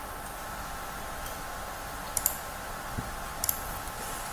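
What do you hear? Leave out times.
A computer mouse clicking a few times at spaced intervals over a faint steady hum.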